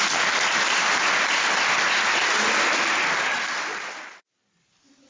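Audience applauding, loud and even, cut off suddenly about four seconds in.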